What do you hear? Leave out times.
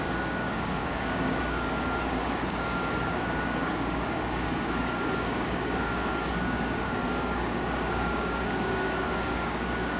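Construction machinery running steadily: an even engine noise with a thin high whine that steps slightly up and down in pitch throughout.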